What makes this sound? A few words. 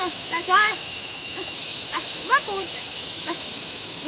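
voice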